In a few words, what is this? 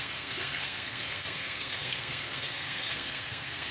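water tap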